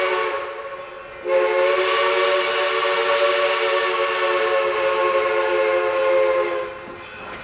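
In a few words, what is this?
steam locomotive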